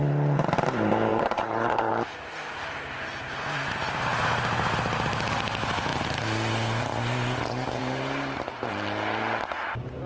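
Mitsubishi Lancer Evolution rally car's turbocharged four-cylinder engine revving hard through gear changes as it passes on a snowy stage, with sharp crackling pops about half a second in. The sound cuts off abruptly about two seconds in to a stretch of noisy engine and tyre rush, and the rising and falling revving note comes back near the end.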